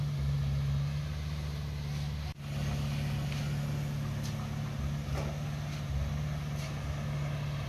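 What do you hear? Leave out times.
Diesel engine of heavy construction equipment running steadily, with a deep, even engine note.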